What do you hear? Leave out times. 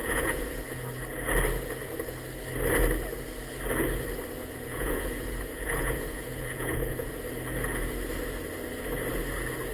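Engine of a small inflatable motorboat running steadily underway, a constant low hum.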